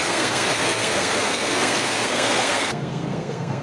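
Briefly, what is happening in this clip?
Heavy rain pouring steadily.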